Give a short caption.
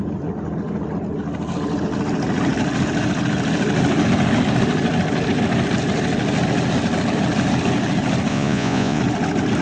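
Outboard motor of a 1989 Ranger 350V bass boat running steadily under way, with wind and water rushing past the hull.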